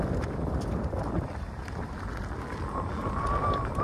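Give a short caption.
Electric unicycle rolling along a dirt and gravel trail: tyre noise with small ticks of grit, and wind on the microphone.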